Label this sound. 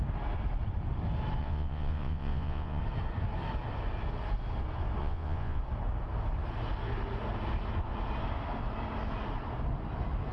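fire truck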